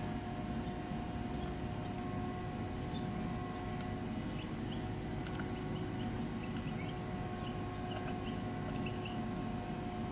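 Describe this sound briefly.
Steady chorus of insects, an unbroken high-pitched trill, with a few faint short chirps now and then.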